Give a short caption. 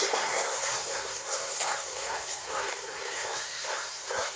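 Sled dogs barking and yelping in a quick, irregular string of short barks.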